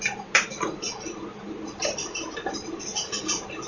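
Plastic lid of a pull-cord vegetable chopper being fitted and twisted to lock: faint plastic clicks and scraping, with one sharper click about half a second in.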